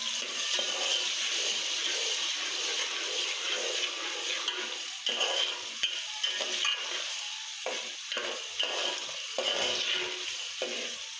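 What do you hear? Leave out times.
Chopped tomatoes sizzling in hot oil in a metal pot, a steady frying hiss. A steel ladle stirs through them.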